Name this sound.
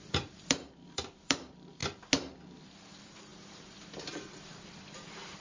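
hammer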